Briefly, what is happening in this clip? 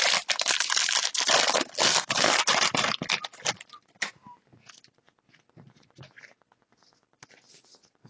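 Tearing and crinkling of trading-card packaging as a 2016 Bowman Draft jumbo box is opened and its foil packs handled.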